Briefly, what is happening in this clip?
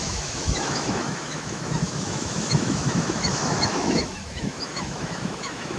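Flock of greater flamingos gabbling and honking, under steady wind noise on the microphone, with short high chirps scattered throughout.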